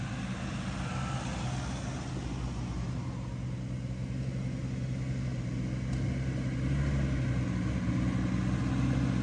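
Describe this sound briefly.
Toyota Hilux pickup engines running at low, steady revs as the trucks crawl up a dirt trail, with the sound of tyres rolling over dirt and leaves.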